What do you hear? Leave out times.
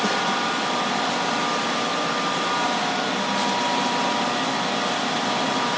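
CK6031B heavy-duty face lathe running: a steady mechanical hum with a few constant whining tones over it.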